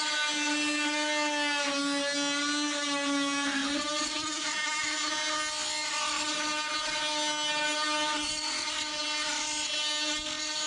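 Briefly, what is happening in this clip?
Fein oscillating multi-tool running steadily as it cuts away plastic trim, a continuous buzz whose pitch wavers slightly now and then.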